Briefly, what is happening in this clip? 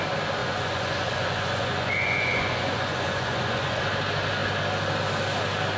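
Steady hiss of steam from a standing steam locomotive, cut by three short whistle notes of one high pitch.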